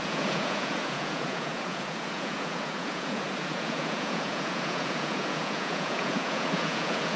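Steady wash of the sea on a shingle beach: an even hiss with no single waves standing out.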